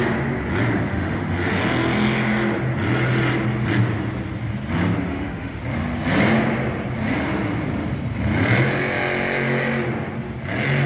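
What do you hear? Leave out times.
Stone Crusher monster truck's supercharged V8 revving hard over and over.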